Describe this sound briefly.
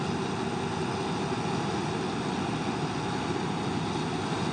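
Massey Ferguson 7274 Cerea combine harvester running steadily under load while cutting and threshing spring barley. Its diesel engine and threshing machinery make an even mechanical drone with faint steady tones over it.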